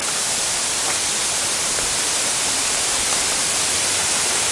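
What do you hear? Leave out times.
Rushing water of the Valmolina stream and the 30 m Pesegh waterfall.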